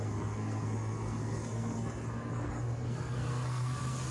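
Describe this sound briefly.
Snowmobile engine running steadily while riding, heard from on board.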